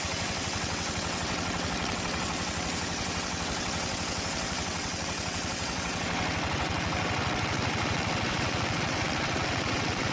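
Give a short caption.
Band sawmill running with its blade cutting lengthwise through a large hard log: a steady machine drone under a high, constant whine.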